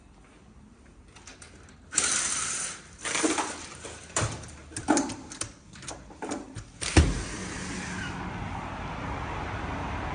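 Vertical blind slats rattling and clacking as they are pushed aside at a sliding balcony door, with a run of clatters ending in a sharp thump. Then steady road traffic noise from outside.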